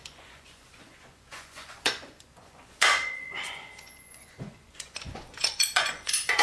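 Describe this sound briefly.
Metal-on-metal clicks and clanks from a clamp-style press and socket being tightened against a seized transmission shift linkage spring pin.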